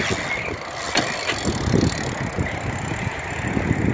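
BMX bike tyres rolling over a concrete skatepark bowl, with a sharp click about a second in.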